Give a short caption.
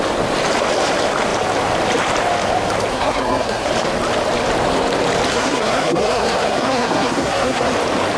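Waterfront ambience: a steady wash of waves and wind, with boat engines droning faintly in the distance.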